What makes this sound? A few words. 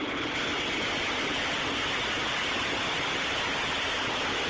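hiss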